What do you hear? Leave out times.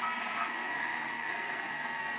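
Automated side-loader garbage truck dumping a wheeled cart.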